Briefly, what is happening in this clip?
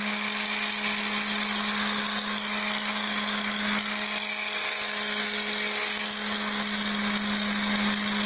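Electric mouse detail sander running steadily while sanding a balsa-wood dragster body: a constant motor hum with a dense hiss of sandpaper on the soft wood.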